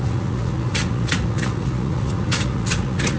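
A deck of oracle cards being shuffled by hand: a run of short, irregular clicks as the cards slap and slide together.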